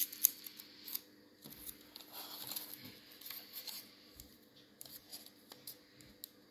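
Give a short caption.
Adhesive tape being peeled off a clear plastic clamshell pack.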